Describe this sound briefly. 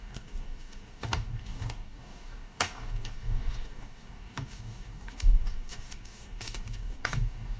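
Trading cards being handled and slipped into clear plastic card sleeves: scattered light clicks and crinkles of plastic, with irregular soft thumps from hands and cards against the table.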